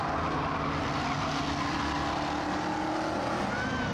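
Ford Crown Victoria stock cars racing: several V8 engines running together at speed, a steady, loud blended engine sound.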